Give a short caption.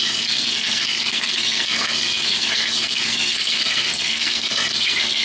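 Okonomiyaki-style batter fritters deep-frying in hot oil: a steady, dense crackling sizzle, over a steady low hum.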